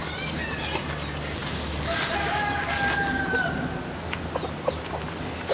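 A rooster crowing in the coop: one long drawn-out crow about two seconds in, lasting over a second, with short chirping calls before it and more calls near the end, over a low steady hum.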